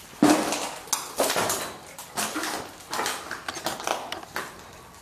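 Footsteps crunching over broken glass and debris on a tiled floor, about two steps a second, stopping about four and a half seconds in.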